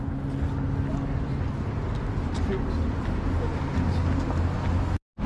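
Street ambience: a steady low engine hum from road traffic, with indistinct voices of people walking. The sound cuts out for a moment about five seconds in.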